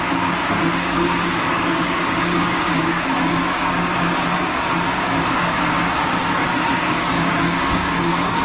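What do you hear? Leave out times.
Electric kitchen blender running steadily, blending fresh coconut flesh with water into coconut milk.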